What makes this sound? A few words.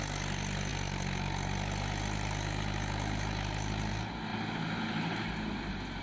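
tractor engine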